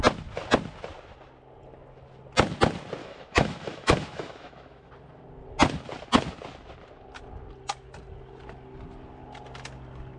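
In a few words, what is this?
gunshot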